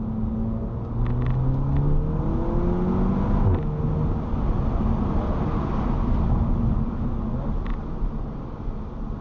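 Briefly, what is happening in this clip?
ABT-tuned Audi S3 Sportback's turbocharged four-cylinder heard from inside the cabin over road noise. It accelerates hard through the gears several times, the revs climbing and dropping at each upshift. Short exhaust burps, a "fart" or "burp", come at the gear changes.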